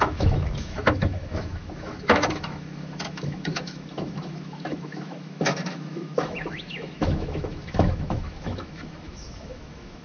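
Irregular knocks, clicks and splashing as a hooked black bass is brought to the side of an aluminium bass boat and lifted aboard by hand; a low steady rumble fades out about two and a half seconds in.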